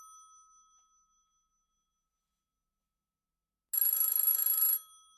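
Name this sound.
telephone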